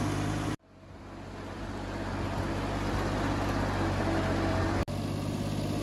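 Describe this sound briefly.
VST Shakti VT 224 mini tractor's diesel engine running steadily as it pulls a loaded trolley.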